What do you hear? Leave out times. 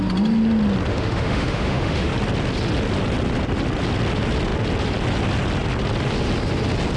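A steady, loud rumble of engine and wind noise.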